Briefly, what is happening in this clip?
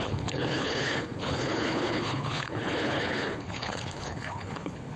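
Steady rushing noise of wind on the microphone in an open field, with a few scattered faint clicks.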